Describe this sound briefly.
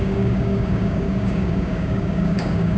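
Steady hum of the AIDAblu cruise ship's machinery and ventilation, several constant tones over a low rush.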